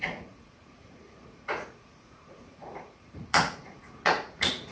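Light plastic clicks and taps, about six spread over the few seconds, as a 4-pin cable connector is handled, pushed into its socket and clipped in place on the back panel of a 3D printer.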